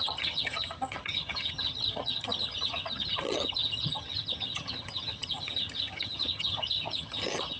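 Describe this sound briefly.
Eating sounds, chewing and lip-smacking with a few sharp clicks, over a steady high-pitched buzzing outdoor background with a fast flutter.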